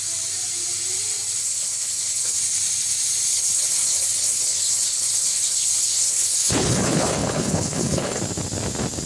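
A steady hiss, then about seven seconds in a pressure cooker whistles: its weight lifts and a loud rush of steam bursts out, fading over about three seconds. The whistle is the cooker releasing built-up pressure, and each whistle counts toward the dal and spinach being cooked.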